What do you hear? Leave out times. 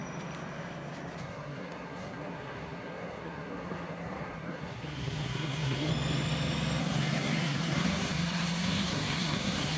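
DB class 218 diesel-hydraulic locomotive, MTU TB 11 engine, pulling away at full power (notch 15).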